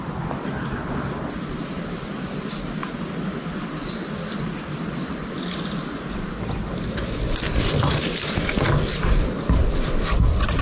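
A steady, high-pitched insect chorus in forest, with small chirps over it. From about two-thirds of the way in, a run of close knocks and clatter grows louder over it.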